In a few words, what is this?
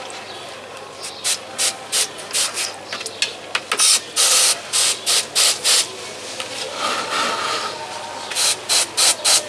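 scrubbing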